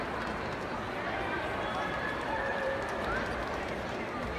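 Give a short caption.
Spectators chatting in a large ice arena: a steady murmur of indistinct voices.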